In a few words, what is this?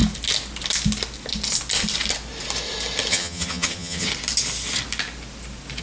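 foil wrapper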